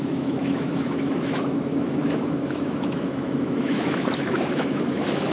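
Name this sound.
motor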